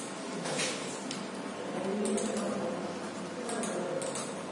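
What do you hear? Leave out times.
A red coloured pencil scratching on drawing paper in short, quick sketching strokes that come at irregular intervals, over a faint steady hiss.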